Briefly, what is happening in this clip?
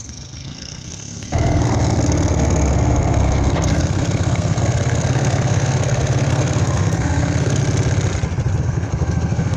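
ATV (quad bike) engine running with a steady low drone as the quad is ridden.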